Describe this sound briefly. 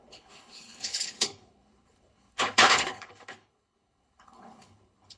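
Chutney ingredients such as roasted chickpeas tipped from small plastic bowls into a steel mixer-grinder jar, rattling against the metal in three short bursts, the later two the loudest.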